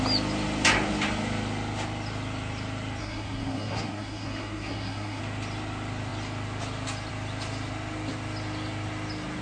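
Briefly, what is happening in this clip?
A steady low mechanical hum.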